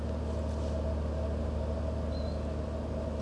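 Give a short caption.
Steady drone of a boat's engine.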